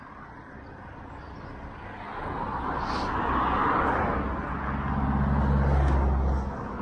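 Road traffic: a vehicle grows louder and passes close by, with tyre noise building and then a low engine hum, loudest between about three and a half and six and a half seconds in. It then drops back to a quieter background.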